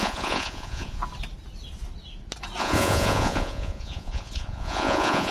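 A long wooden stick prodding and scraping through dry leaves and debris, with a louder ringing knock about two and a half seconds in as it strikes a rusty metal drum.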